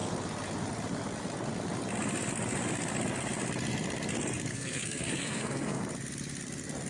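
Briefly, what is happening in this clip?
Steady wind rush on the microphone of a camera held outside a moving Volkswagen Kombi, with the van's engine running underneath. The owners say the engine is running loud and fear a cylinder-head problem or an exhaust leak.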